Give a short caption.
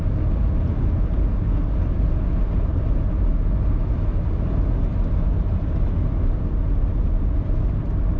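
Steady low rumble of a car cruising at highway speed, engine and tyre noise heard from inside the cabin.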